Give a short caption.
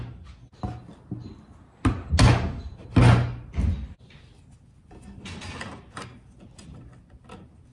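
A mallet knocks 3D-printed plastic mount parts together: a quick run of about six sharp knocks.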